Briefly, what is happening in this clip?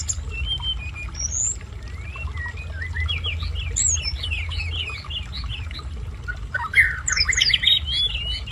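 A caged tledekan gunung (hill blue flycatcher) singing: varied phrases of quick, high chirps and sliding notes in bursts.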